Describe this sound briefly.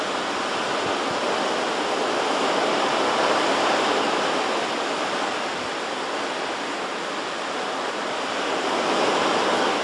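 Pacific surf.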